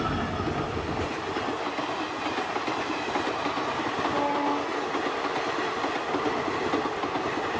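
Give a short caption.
Indian Railways WDG-4 diesel locomotive sounding its horn as it passes, the note dropping in pitch as it goes by.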